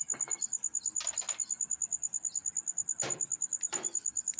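Metal clinks and knocks of a timing-chain guide and chain being handled and fitted on a Toyota 2TR engine: a few separate knocks, the loudest two about three and three and a half seconds in. Under them runs a steady high-pitched pulsing chirp, about ten pulses a second.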